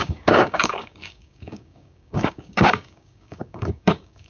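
Hands kneading and squishing thick slime with hand sanitizer mixed in, making a series of irregular short squelches with pauses between them.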